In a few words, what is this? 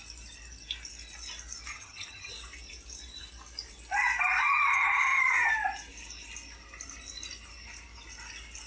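rooster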